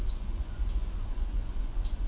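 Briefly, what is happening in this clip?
Computer mouse clicking, about six short clicks spaced unevenly, over a faint low steady hum.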